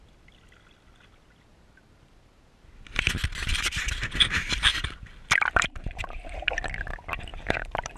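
Water sloshing and splashing around a camera as it is dipped at the surface and then under water, starting suddenly about three seconds in, loudest for the first two seconds, then going on with scattered sharp knocks.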